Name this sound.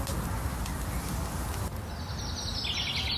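bird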